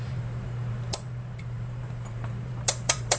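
Steady low electrical hum from the powered-up CRT tester box, with a single sharp click about a second in and a quick run of sharp clicks near the end.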